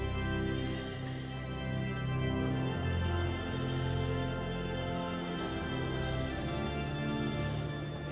Fragment of a mass in de Cathédrale de Notre Dame (4). Binaural recording.